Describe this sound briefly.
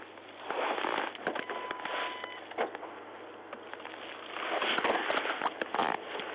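Steady hiss and crackle with many scattered clicks and pops, the noise of a police cruiser's dashcam audio feed.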